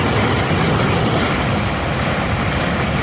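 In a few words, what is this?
weir water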